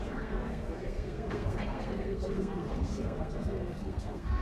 silent landscape garden, Ryoanji, Kyoto - several hundred years, fifteen stones, counted again and again